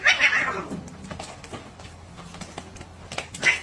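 Domestic cat giving harsh, angry yowls at close quarters: a loud falling cry just after the start and a shorter one near the end, with small knocks of scuffling between.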